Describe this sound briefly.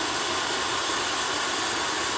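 Homemade turbo burn barrel running like a turbojet: its 6.0 Powerstroke diesel turbocharger spins steadily with a high whine over a loud, even rush of air and burning fire.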